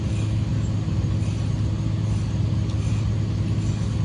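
A steady low mechanical hum that holds level throughout.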